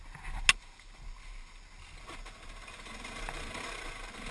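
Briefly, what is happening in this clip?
Dirt bike coasting with its engine silent. The tyres roll over the dirt track with a steady rushing noise, and there are sharp knocks now and then as the bike's chassis and suspension hit bumps and rocks.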